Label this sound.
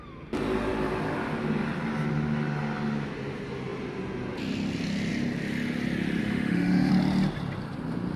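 vehicle engine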